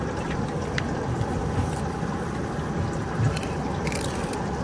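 A steady wet wash with a faint hum, and a few short scrapes and cuts as a knife works through a salmon on a cutting board, about a second in and again near the end.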